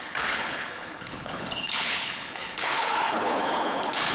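Ball hockey play in a gymnasium: plastic sticks and ball knocking and thudding on the hardwood floor, with short high squeaks from sneakers, all echoing in the hall. It gets louder a little before three seconds in, as play crowds the net.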